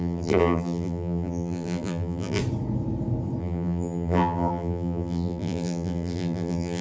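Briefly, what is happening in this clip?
Small kitchen knife peeling taro root by hand: scattered light scraping strokes as the blade cuts away the skin, over a steady low hum.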